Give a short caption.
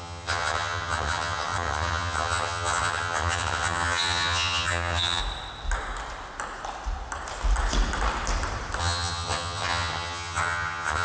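Table tennis rallies: the ball clicking sharply off the paddles and the table in quick succession, over two points. Shoes squeak briefly on the sports floor, with heavier footfalls during the two busiest stretches.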